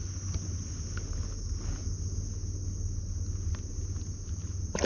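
Steady high-pitched insect chorus over a low rumble, with a few faint ticks and a brief louder rustle about five seconds in.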